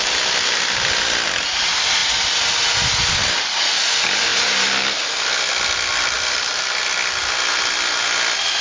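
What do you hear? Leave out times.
Electric drills boring into concrete with masonry bits, running almost without a break.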